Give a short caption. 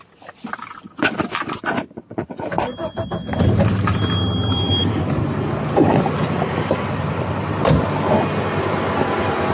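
Keys rattle in the ignition.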